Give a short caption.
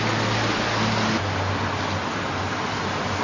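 Small waterfall rushing and splashing over rock ledges.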